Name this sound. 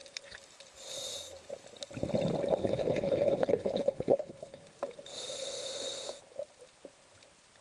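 scuba regulator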